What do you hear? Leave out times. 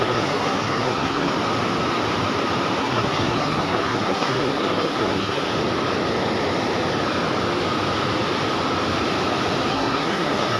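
Water spilling over a low river weir: a steady, even rushing. A faint steady high tone runs through it.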